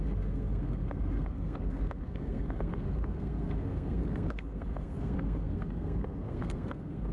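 Loud, steady low rumble inside a jet airliner's cabin as it rolls down the runway after touchdown, with spoilers deployed, and scattered clicks and rattles over it.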